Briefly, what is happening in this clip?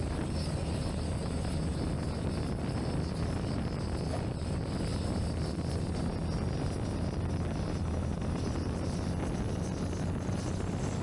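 Heavily tuned turbocharged Isuzu 4JJ four-cylinder diesel of a longtail boat running hard at speed.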